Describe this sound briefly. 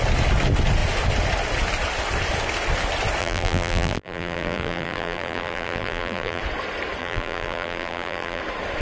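Water jetting and spraying through gaps in a dam's closed iron sluice gate, a steady rushing noise, forced out by a reservoir nearly full to overflowing after rain. The sound breaks off abruptly for an instant several times.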